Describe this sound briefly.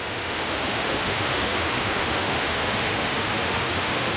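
Steady rush of a waterfall, water cascading over rock into a pool.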